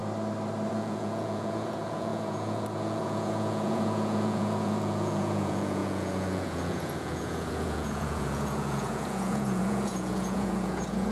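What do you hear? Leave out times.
Diesel engine of an old loaded goods truck pulling up a hairpin bend, its steady note growing louder as it approaches.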